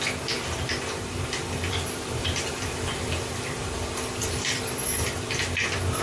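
Kakara fritters frying in hot oil in a kadai, with small irregular crackles and pops of spitting oil, and now and then a light clink of the slotted spoon against the pan.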